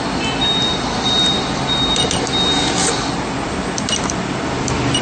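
Steady background hum, with a few short, faint high-pitched tones about half a second in and scattered light clicks later.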